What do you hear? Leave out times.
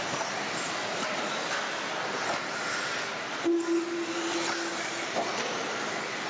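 A pack of 1/10-scale electric modified RC buggies racing on a dirt track: a dense, steady high whine of brushless motors with tyres and chassis clattering over the dirt.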